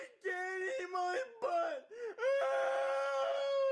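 A voice wailing and crying out: a few short drawn-out cries, then one long held wail through the second half.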